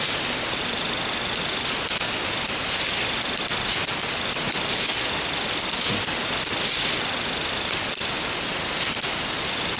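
Metal knitting needles clicking faintly and irregularly against each other as stitches are worked, a few sharp clicks every second or so over very quiet room tone, with one louder click about seven and a half seconds in.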